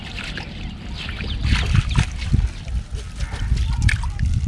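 Water sloshing and dripping as a ring net is lifted and worked by hand in shallow water, with irregular splashes that grow busier and louder about one and a half seconds in.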